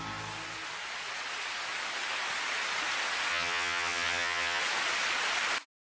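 The band's final held chord fades out in the first second, then audience applause builds and is cut off suddenly near the end.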